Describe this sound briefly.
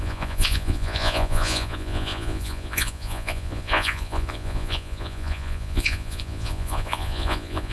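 Close-miked ASMR eating sounds: a person chewing and biting food, with many short, sharp crunches and wet mouth clicks scattered throughout.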